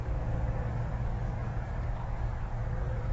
Moorlinse, Berlin Buch - near the pond, ambience
03:19 Moorlinse, Berlin Buch